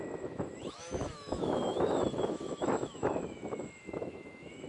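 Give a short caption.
Radio-controlled model airplane's motor whining in flight.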